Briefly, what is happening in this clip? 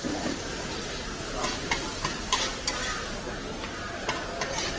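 Fried oyster omelette (egg and oysters) sizzling on a large flat wok while two metal spatulas scrape and clack against the pan, chopping and turning it in many quick strikes.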